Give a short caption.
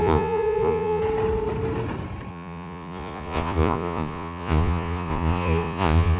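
McNeilus rear-loader garbage truck collecting trash: its hydraulic cart tipper whines as carts are lifted and emptied into the hopper, with knocks and bangs of plastic carts and trash. The truck's diesel engine runs underneath.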